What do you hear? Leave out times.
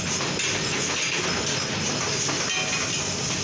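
Flywheel-driven mechanical power press running in a forge shop: a steady mechanical clatter from its flywheel and gearing, with a few faint metal knocks as hot blanks are pressed.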